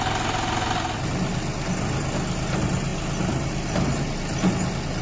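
John Deere tractor's diesel engine running steadily at low revs. Two short knocks come near the end, the second one louder.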